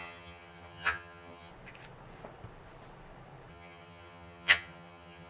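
A few light clicks and ticks of a brass .38 Special case and the Lee Loader's metal decapping parts being handled on a wooden block: one sharp click about half a second in, a couple of faint ticks, and another sharp click near the end. The tail of the last hammer tap fades out at the start.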